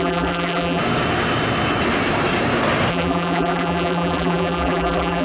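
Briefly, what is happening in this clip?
Taipei Metro train at the platform.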